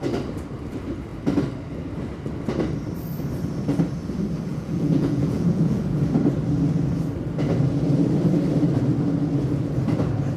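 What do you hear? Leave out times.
JR West 227 series electric train running along the line.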